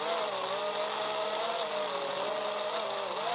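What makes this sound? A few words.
drone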